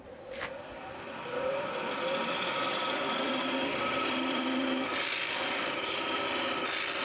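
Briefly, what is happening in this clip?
A wood lathe starts up, and a parting tool cuts into the spinning exotic hardwood at the foot of a goblet.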